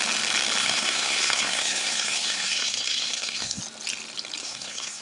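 Water gushing out of an RV water heater tank's drain opening in a steady stream, the tank being drained for winterizing. The flow is strongest at first and eases off about three and a half seconds in.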